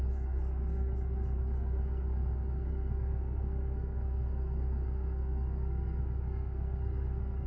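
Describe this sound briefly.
The drive of a homemade engine rotator running steadily as it slowly turns a heavy diesel engine on its mounting plate: an even mechanical hum with a low drone and a steady mid tone.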